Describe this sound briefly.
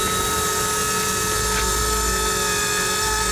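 Electric motors and rotors of a C187 radio-controlled scale helicopter whining steadily in low flight, a high, even whine with several pitches held together.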